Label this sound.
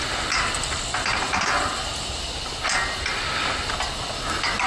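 wrench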